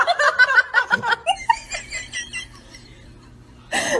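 A person laughing in quick, choppy bursts that die away after about a second and a half. A different sound cuts in abruptly near the end.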